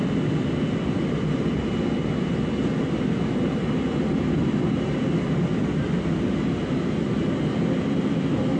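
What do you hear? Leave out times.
Light rail car running along the track, heard from inside the car.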